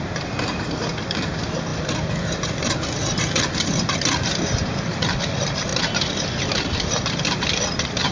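An engine running steadily as a low hum, with many short clicks and knocks scattered over it from about three seconds in.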